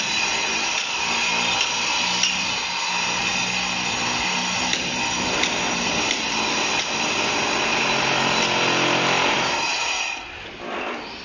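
Power tool running steadily with scattered sharp knocks, dropping away about ten seconds in.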